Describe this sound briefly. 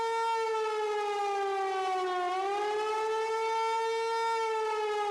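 Hörmann HLS 273 pneumatic high-power siren sounding the German "warning of the population" signal (formerly the air-raid alarm) on a test alarm.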